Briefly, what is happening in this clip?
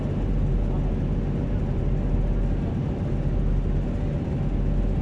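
Steady low drone of a road vehicle heard from inside the cabin at highway speed: engine hum with tyre and road noise.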